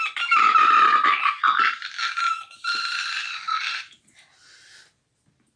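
A person's high-pitched, squealing laughter in quick pulses, stopping about four seconds in.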